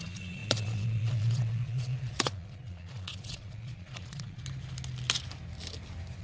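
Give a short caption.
Large cauliflower leaves and stalk rustling and crackling as a freshly picked head is handled, with three sharp snaps along the way. A steady low hum runs underneath.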